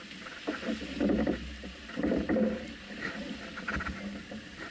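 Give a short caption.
Water rushing and splashing along a sailboat's hull as it sails heeled in choppy sea, with waves slapping irregularly against the side.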